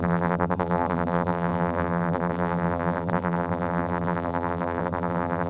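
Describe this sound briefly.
Peppercorn A1 Pacific steam locomotive Tornado working away in the distance: a steady low rumble.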